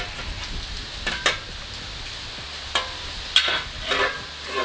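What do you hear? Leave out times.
Thin sheet-metal fender blank handled and flexed by hand: a string of irregular clicks, scrapes and short metallic wobbles as it is flipped and bent around the wheel.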